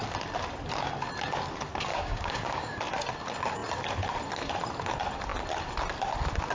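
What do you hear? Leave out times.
Hooves of draught horses clip-clopping on a paved street as several horse-drawn wagons and carriages pass, an uneven, overlapping patter of many hoof strikes.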